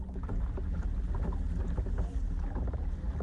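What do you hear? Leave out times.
Heavy wind rumble on a kayak-mounted camera's microphone, with water splashing and slapping against the plastic kayak hull.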